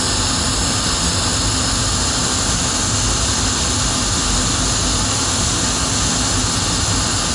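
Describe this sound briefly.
Hot air rework station blowing a steady hiss of air while the integrated RAM chips on a MacBook Air logic board are reflowed.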